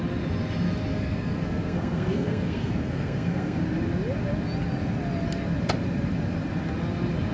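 Steady roar of an Airbus A380's Rolls-Royce Trent 900 engines and airflow as heard inside the cabin from a window seat over the wing.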